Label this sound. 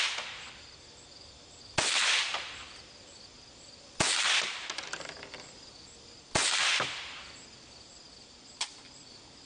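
rifle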